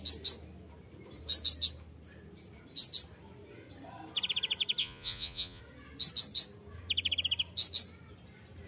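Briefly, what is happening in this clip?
Copper-throated sunbird (kolibri ninja) singing.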